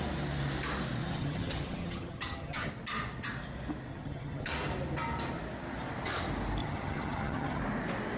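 Building-site background with a steady low rumble and irregular sharp knocks and clatters, bunched about two to five seconds in.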